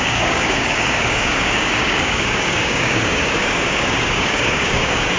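Waterfall rushing: a steady, even hiss of falling water that does not change.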